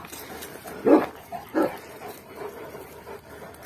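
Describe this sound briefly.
A dog barking.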